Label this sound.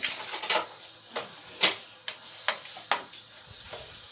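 cooking pot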